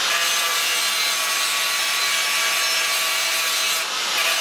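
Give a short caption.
Handheld angle grinder with an abrasive disc grinding rust off the steel blade of an old hoe clamped in a vise: a steady grinding hiss.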